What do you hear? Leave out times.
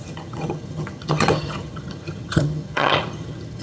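Screwdriver turning screws out of a throttle body: faint metal ticks and scrapes.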